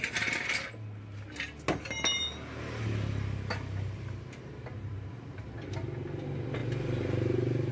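Sharp metallic clinks and clicks as parts are handled at a fuel-injected scooter's idle air control valve. From about two and a half seconds in, a small engine hums steadily and grows louder near the end.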